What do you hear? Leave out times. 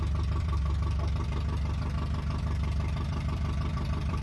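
1969 Ford Capri Mk1 engine idling steadily on its single air-filtered carburettor.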